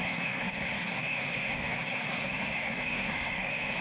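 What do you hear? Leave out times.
Single-engine propeller floatplane in cruise flight: a steady drone of the engine and spinning propeller, heard from a camera mounted outside the cabin.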